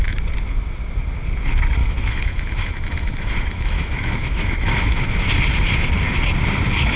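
Wind buffeting a GoPro camera's microphone: a steady low rumble with a rushing hiss above it that grows a little stronger near the end.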